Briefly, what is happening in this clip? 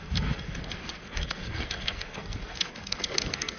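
Footsteps of a person walking two dogs on leads along a grassy path: soft, irregular footfalls with many light, sharp clicks.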